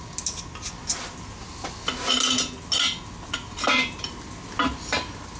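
Irregular metallic clinks and taps of mounting bolts, washers and nuts being handled while fitting a trailing arm; the loudest clink comes about four seconds in.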